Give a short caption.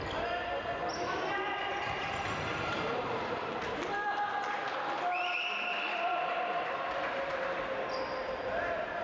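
Futsal game sounds in a sports hall: the ball being kicked and bouncing on the hard indoor court, mixed with players' calls and spectators' voices.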